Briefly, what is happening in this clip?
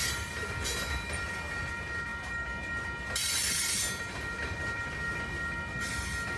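Freight train of covered hopper cars rolling past a grade crossing: a steady low rumble of wheels on rail with a high ringing tone underneath.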